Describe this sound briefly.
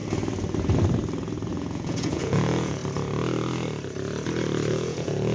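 WSK motorcycle's two-stroke single-cylinder engine running while it is ridden over rough off-road ground, its pitch rising and falling with the throttle. Scattered sharp knocks come from the bike jolting over the terrain.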